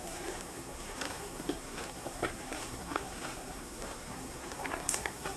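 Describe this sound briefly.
Close-miked chewing of sauced boneless fried chicken: steady wet chewing with scattered small crunches and mouth clicks at irregular moments.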